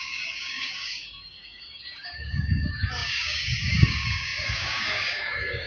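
Birds chirping, with gusts of wind rumbling on the microphone from about two seconds in.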